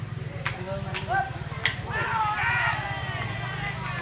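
People talking close by, with three sharp clicks in the first two seconds, over a steady low hum.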